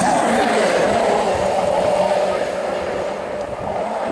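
Traxxas X-Maxx RC monster truck's electric motor whining steadily as the truck skims across the surface of a lake, the whine falling slightly in pitch and fading as it moves away over a hiss of spray and wind.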